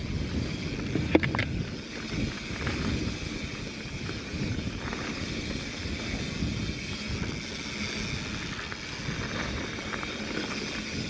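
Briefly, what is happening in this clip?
Mountain bike riding a dirt singletrack: a steady rush of tyres on dirt and wind on the microphone, with scattered knocks from the bike.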